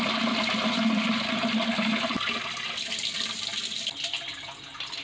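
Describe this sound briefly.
Water running and splashing as rice is washed and an aluminium cooking pot is filled.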